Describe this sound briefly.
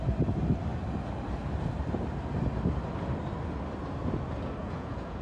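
R62 subway train pulling out and accelerating away, with a rising whine from its motors and the steady rumble of the cars. A few wheel knocks over rail joints come through.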